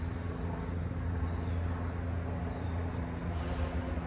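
Steady low hum with several constant tones, and a few short, faint, high chirps about a second in and again about three seconds in.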